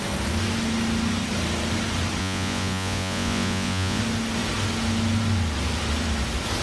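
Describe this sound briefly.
Hot-water carpet extraction machine and wand running steadily on carpet: a constant drone with a low hum under a broad suction hiss.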